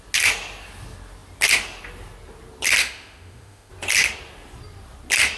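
Percussion ensemble players clapping together: five sharp single claps, evenly spaced about one and a quarter seconds apart, with the instruments silent between them.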